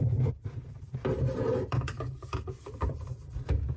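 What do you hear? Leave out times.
Plastic reverse-osmosis filter housing being handled and screwed onto its filter head by hand: irregular clicks, knocks and scrapes of plastic on plastic over a low rumble.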